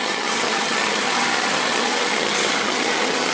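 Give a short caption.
Steady rushing noise of running water and workshop machinery around the plating and rinse tanks, even throughout with no distinct knocks or tones.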